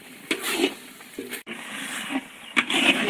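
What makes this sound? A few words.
stirring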